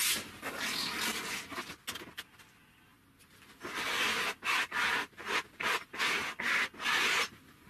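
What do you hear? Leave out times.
Sheets of plywood sliding and scraping against each other as they are pushed across and laid on top of one another, in a series of rubbing strokes.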